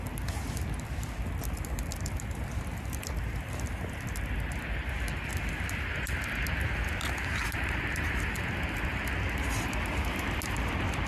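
Wood fire crackling in a metal fire pit: a faint steady hiss with scattered small pops, a few sharper ones in the second half.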